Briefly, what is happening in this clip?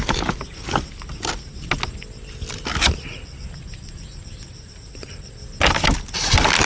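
Plastic bag rustling and crinkling as a hand opens it, with small clicks and knocks.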